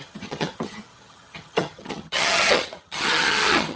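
A few light knocks of plywood panels being fitted together, then a cordless drill pre-drilling screw holes in 9 mm plywood in two short runs, starting a little over two seconds in. The holes are pre-drilled to keep the thin plywood veneers from splitting.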